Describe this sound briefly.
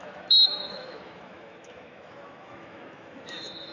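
Murmur of voices in a large sports hall.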